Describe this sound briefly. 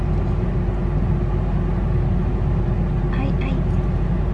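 Steady low rumble of a car idling, heard from inside the cabin.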